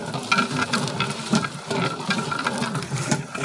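Milky kheer mixture poured from a large metal bowl into a big aluminium deg and stirred with a long ladle: splashing liquid with scattered clinks and scrapes of metal.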